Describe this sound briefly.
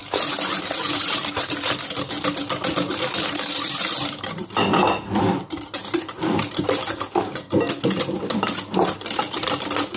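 Metal wire balloon whisk beating eggs and sugar in a glass bowl, its wires clicking and scraping rapidly against the glass.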